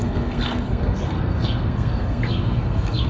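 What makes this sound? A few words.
bird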